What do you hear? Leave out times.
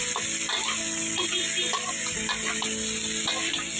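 Meat and spices sizzling in hot oil in a wok while a metal spatula stirs them, with many small scrapes and taps of the spatula against the pan.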